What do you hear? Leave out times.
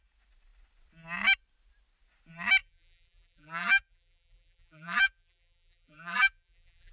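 Goose honks, each breaking sharply upward in pitch: five in quick succession.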